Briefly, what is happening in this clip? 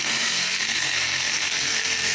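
Corded electric drill running with a foam polishing pad pressed against a plastic headlight lens: a steady, high-pitched motor whine.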